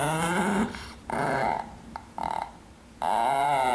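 A Chihuahua growling in four bursts with short pauses between, guarding the chew toy in its mouth.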